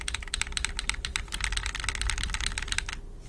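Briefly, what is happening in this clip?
Typing on a Kbdfans Anode aluminium keyboard with lubed KTT Wine Red linear switches, an aluminium plate and o-ring gasket mounting.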